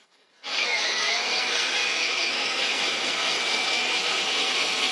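Cordless drill starting up about half a second in and running steadily with its bit pressed into an OSB board, its motor pitch dipping slightly as it takes the load and then holding.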